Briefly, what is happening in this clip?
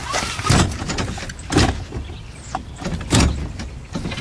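A plastic Jackson kayak being slid and rolled back off a car roof over a homemade roller on a bike rack, its hull rumbling over the roller. About five sharp knocks as the boat shifts and tips down.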